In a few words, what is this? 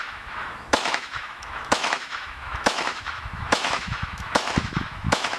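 rifle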